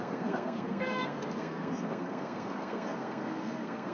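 Busy street ambience: an even wash of passers-by talking and city traffic, with one short pitched toot about a second in.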